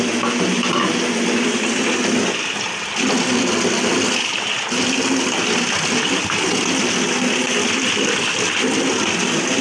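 Kitchen tap running hard into a stainless steel sink, the stream splashing over hands as dishes and the sink basin are rinsed. The water sound cuts off suddenly near the end.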